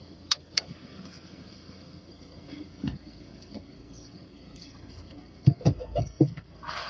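Two sharp clicks about half a second in, then a run of knocks and bumps in the last two seconds, inside a car cabin.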